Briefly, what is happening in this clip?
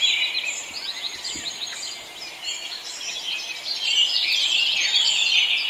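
A dense chorus of many small birds chirping and trilling together.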